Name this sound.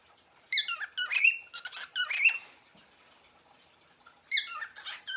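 cockatiel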